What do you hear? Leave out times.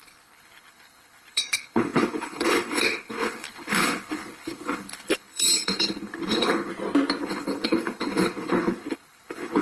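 Steel pins with eye-bolt heads and a steel bracket clinking and clattering on a wooden bench as they are handled and the pins slid through the bracket's holes. There is a single sharp clink first.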